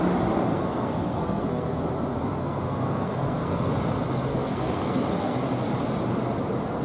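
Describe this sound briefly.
Decorated diesel trucks driving past in city traffic, their engines running under load with a low, steady engine note. Among them is a truck with a split exhaust manifold (mani-wari), which makes its exhaust louder and more forceful.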